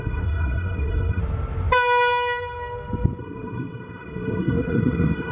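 A train horn sounds one blast about two seconds in: a single steady note with many overtones, strongest at the start and fading within about a second and a half. A low rail rumble runs underneath, with a short thump just after the horn.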